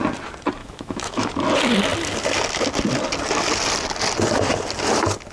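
Clear plastic parts bag crinkling and rustling as it is handled, with a few small sharp clicks near the end.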